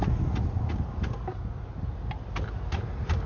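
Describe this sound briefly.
Pestle pounding in a mortar while a Thai spicy salad is mixed: repeated, irregular sharp knocks over a steady low rumble.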